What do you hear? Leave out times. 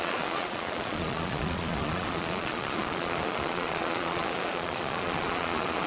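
Heavy rain pouring steadily in a severe thunderstorm.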